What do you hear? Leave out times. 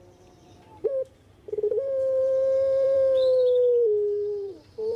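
Caged ringneck dove (puter pelung, Streptopelia risoria) cooing over and over.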